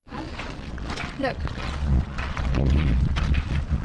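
Wind buffeting the camera's microphone: a rough, low rumble that grows loud from about halfway in, after a brief dropout at the very start.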